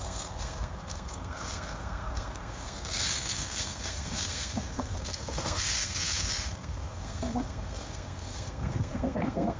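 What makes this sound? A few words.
chicken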